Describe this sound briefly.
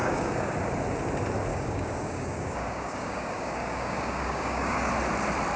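Trolleybuses and street traffic on a cobbled street.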